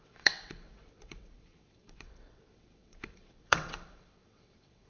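Fixing-foam dispensing gun being worked while foaming a door frame into its opening: two sharp clicks, about half a second in and near the end, with a few fainter taps between.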